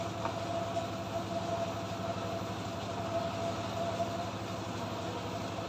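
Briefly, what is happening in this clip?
Engine of a homemade cart-mounted log saw running steadily while the saw cuts through a log with a rasping hiss.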